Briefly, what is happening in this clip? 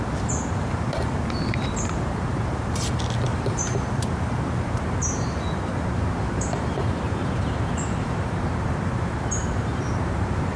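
Outdoor ambience.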